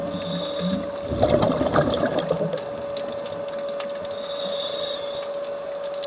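Scuba diver breathing through a regulator underwater: a short hiss on the inhale, then a crackling burst of exhaled bubbles from about one and a half to nearly two and a half seconds in, and another inhale hiss near the end. A steady whine runs underneath.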